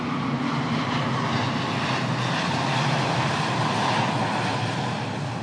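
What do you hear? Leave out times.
Military aircraft flying past.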